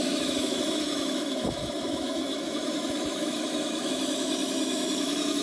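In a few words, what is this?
RC truck sound module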